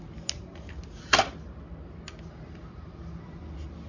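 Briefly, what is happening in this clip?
A stiff plastic screen protector film being handled and pressed down by hand on an iPad screen.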